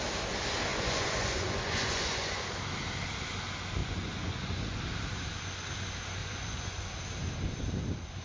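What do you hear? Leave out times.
Airbus A330-343's two Rolls-Royce Trent 772B-60 turbofans at high power on the takeoff run, a continuous jet roar with a deep rumble.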